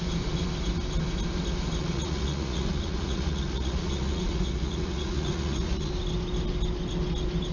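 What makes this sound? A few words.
brazing torch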